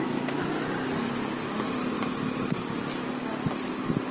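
Street noise with a small two-wheeler's engine running steadily, and a few sharp taps.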